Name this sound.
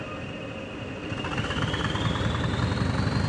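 diesel locomotive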